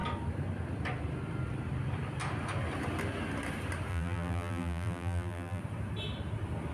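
Steady low hum and rumble of background noise, with a few faint clicks scattered through.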